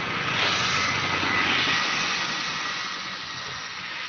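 A motor vehicle passing, its engine and road noise building to a peak a second or two in and then slowly fading away.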